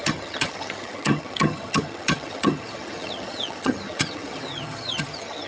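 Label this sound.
chopping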